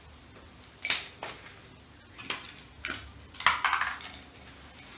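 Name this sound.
spline roller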